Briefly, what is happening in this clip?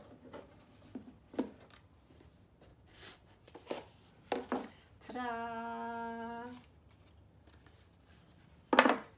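A small cardboard gift box being unwrapped: soft rustles and light taps of ribbon, box and paper handled on a table.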